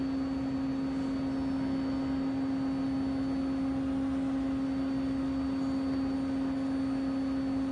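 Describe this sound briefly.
Steady electrical hum of a stationary R160 subway car standing in the station: one low tone with a fainter high, thin whine above it, unchanging.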